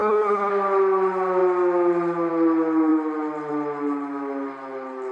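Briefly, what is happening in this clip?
Hand-cranked siren wailing, several held tones sounding at once.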